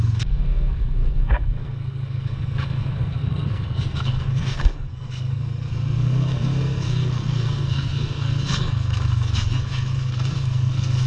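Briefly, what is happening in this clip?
ATV engine running under way, rising in pitch with the throttle a few times, with rattles and knocks throughout from the machine bouncing along a rough trail.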